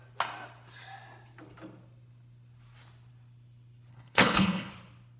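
Two sharp knocks about four seconds apart, the second the louder, each trailing off briefly, over a steady low hum.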